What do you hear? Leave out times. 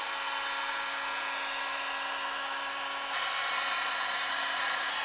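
Handheld electric heat gun running steadily, a fan whine over rushing hot air, as it warms a headlight's old lens sealant so it sticks again.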